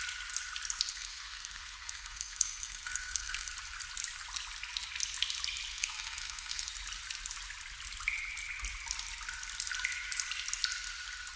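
Water dripping into water: many irregular drops and plinks, some with a short ringing pitch.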